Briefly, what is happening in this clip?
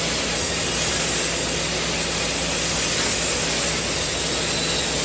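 Industrial vertical band saw running and cutting a log lengthwise, with other sawmill band saws running alongside: a steady hissing machine noise with no break.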